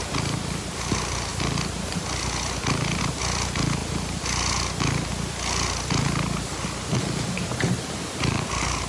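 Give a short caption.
Domestic cat purring steadily, faint and even, held close to the microphone.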